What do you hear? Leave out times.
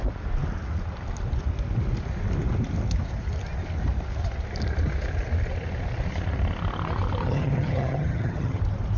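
Steady low rumble of wind on the microphone, with faint voices of people nearby on the boardwalk.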